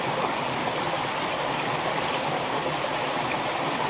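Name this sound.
stream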